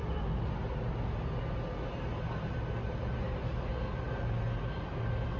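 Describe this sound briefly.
Inside a BART Legacy Fleet rapid-transit car as the train runs: a steady rumble with several faint, steady whining tones above it.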